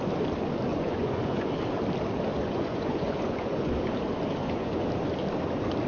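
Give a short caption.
Shallow river water rushing steadily over rocks and riffles.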